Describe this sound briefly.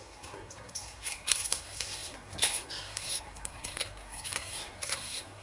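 Eating by hand: a string of short, sharp mouth smacks and chewing clicks as rice is eaten with the fingers from a plate.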